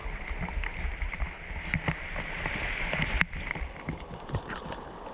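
Waterfall water rushing and splashing close to the microphone, with a heavy low buffeting rumble for the first three seconds or so. Scattered clicks and knocks sound throughout.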